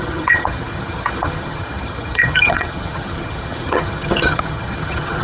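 A few short, faint beeps and clicks from a Spektrum DX6 radio transmitter as its scroll wheel is worked to select a model. A few knocks and clicks follow as the transmitter is set down and the quadcopter's battery lead is handled.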